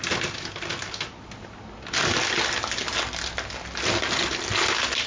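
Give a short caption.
Plastic zip-top freezer bag crinkling in long stretches as frozen seasoning cubes are spooned into it and the bag is handled and closed.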